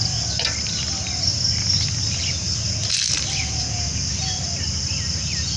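Steady shrill chorus of insects such as crickets, with two short sharp clicks about a second and two and a half seconds in.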